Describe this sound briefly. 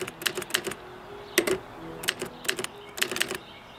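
Olivetti M40 manual typewriter typing.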